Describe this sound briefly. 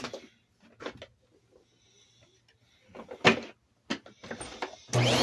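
A few scattered knocks and clicks.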